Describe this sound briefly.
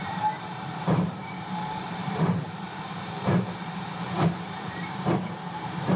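GWR 5600 class 0-6-2T steam tank engine No. 5643 pulling away with a train. A steady hiss of steam comes first.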